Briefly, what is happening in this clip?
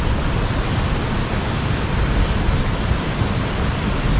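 Wind and rain: a steady rushing hiss with low, uneven rumbling from wind on the microphone.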